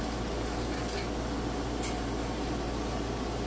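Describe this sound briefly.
Steady hum of a small electric motor running without a break, with a few light clicks.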